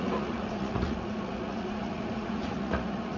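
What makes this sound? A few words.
welder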